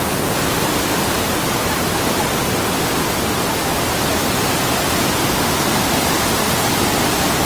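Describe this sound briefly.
A river in flood, brown and silt-laden, rushing over a weir and embankment edge in turbulent standing waves: a steady, unbroken rush of water.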